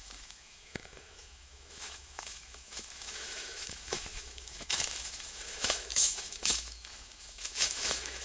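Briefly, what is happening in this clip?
Footsteps of a person walking a forest trail over leaf litter, twigs and gravel, an uneven run of scuffs and sharp snaps.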